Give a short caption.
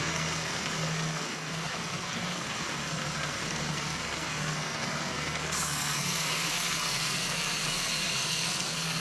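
Small DC motor of a 3D-printed belt sander running steadily with a low hum, the belt whirring as a steel screwdriver tip is held against it and ground with a hiss. The hiss shifts in brightness a few times as the tip is worked on the belt.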